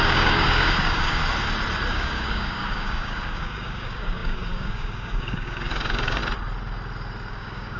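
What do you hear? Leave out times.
Racing kart engine running hard through a lap, its pitch rising and falling with the throttle from corner to corner, heard through the onboard camera.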